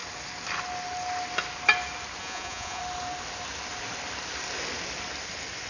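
Thick beef dry roast sizzling in a large metal pot while a wooden spatula stirs it, with two sharp knocks of the spatula against the pot about one and a half seconds in.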